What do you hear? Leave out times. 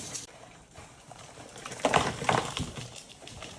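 Granulated unrefined cane sugar pouring from a bag through a funnel into a plastic jug, a steady hiss.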